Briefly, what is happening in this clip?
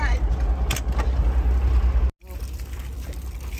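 Old water truck's engine running while driving, heard from inside its cab, its pitch steady and the level slowly rising.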